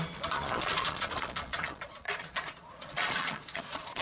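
Electric pallet jack rolling its steel forks across asphalt toward a pallet, with irregular metallic clanks and rattles.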